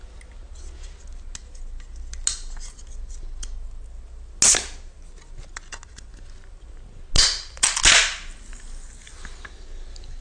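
Sharp clicks and pops from a drink container being handled: a faint click, one loud pop about halfway through, then three loud pops in quick succession near the end, the last trailing into a short hiss.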